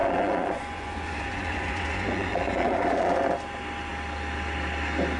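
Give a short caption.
Lung sounds recorded through a stethoscope: crackles, as heard at the base of the lungs, typical of pneumonia.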